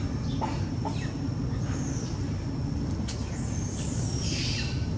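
Baby macaque giving a series of short, high-pitched squealing calls, each falling in pitch, with the loudest and longest near the end.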